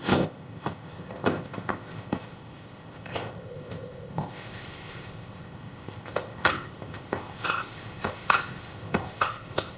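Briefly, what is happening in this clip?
Scattered sharp clicks and knocks as hands handle an Epson L3210 printer's plastic casing and pull off its blue packing tape.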